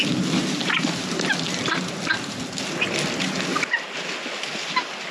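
Guinea fowl calling: a string of short, clucking calls, the loudest a little past two seconds in, thinning to a few faint calls after about four seconds.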